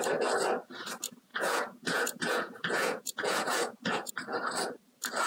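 Pilot FriXion fine-point gel pen writing on a sheet of paper: faint, irregular scratchy pen strokes, several a second with short pauses between.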